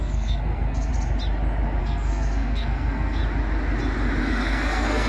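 Small birds chirping, short high calls repeating about once or twice a second, over a steady low rumble of outdoor ambience that grows louder near the end.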